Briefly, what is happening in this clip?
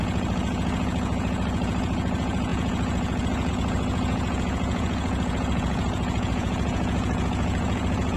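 Boat engine running loudly and steadily at an unchanging speed.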